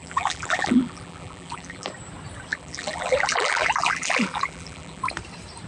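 Shallow stream water sloshing and splashing as hands grope about in it, in short uneven splashes, with a louder run of splashing about three and a half seconds in.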